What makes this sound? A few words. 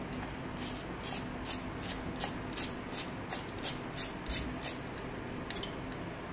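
ratchet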